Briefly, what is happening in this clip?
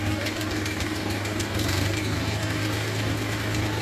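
John Deere 1520 tractor's three-cylinder engine just started and running steadily at idle.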